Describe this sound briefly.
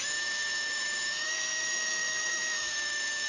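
3Doodler 3D printing pen running with a steady whir.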